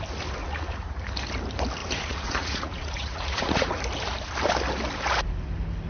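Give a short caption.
Rubber wellington boots wading through a shallow stream: water swishes and splashes around the boots with each step, over the rush of the flowing water.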